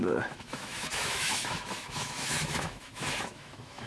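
Rustling and scraping of a fabric-covered folding solar panel being shifted on a minivan's dashboard, in a few short swells of noise.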